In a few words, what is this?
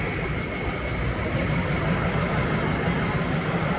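train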